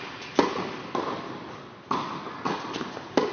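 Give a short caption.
Tennis balls struck by rackets and bouncing on a hard indoor court.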